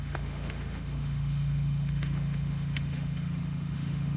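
A steady low mechanical hum, a little louder from about a second in, with a few faint clicks over it.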